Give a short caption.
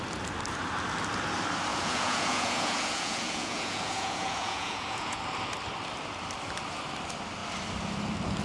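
Traffic on a snow- and slush-covered highway.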